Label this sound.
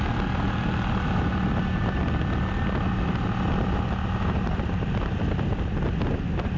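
motorcycle engine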